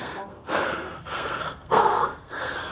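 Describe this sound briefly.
A man breathing hard from exertion after a heavy set.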